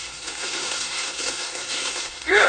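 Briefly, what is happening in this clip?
Plastic wrapping crinkling and rustling as a metal belt is handled.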